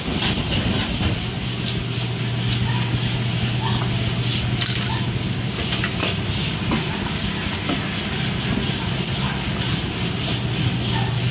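Steady low hum with a rushing hiss over it, and scattered light clicks and clinks of food and metal utensils being handled.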